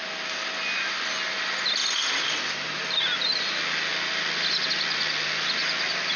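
Steady distant vehicle rumble with small birds chirping, and a sharp knock a little after one and a half seconds in.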